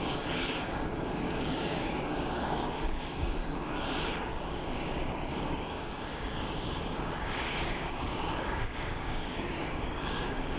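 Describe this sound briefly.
Jet engines of a Boeing 747-8 freighter running at low power: a steady rumble and hiss with a constant thin high whine, swelling now and then.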